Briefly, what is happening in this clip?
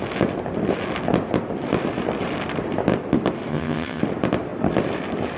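Many aerial fireworks going off at once: a nonstop, irregular barrage of sharp bangs, some near and loud, others distant, over a steady wash of far-off bursts.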